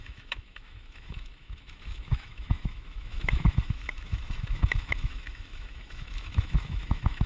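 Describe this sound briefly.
Santa Cruz Nomad mk2 full-suspension mountain bike descending a rough, rocky dirt trail, heard from a chest-mounted camera: a dense, irregular run of knocks and rattles as the bike hits rocks and bumps, over a steady low rumble.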